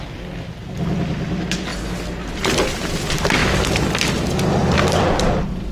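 An old 1976 Ford F-350 flatbed truck engine pulls under load as the truck skids a log on a rope, the engine swelling toward the end. It is mixed with several sharp snaps and cracks of branches and brush breaking as the log drags out.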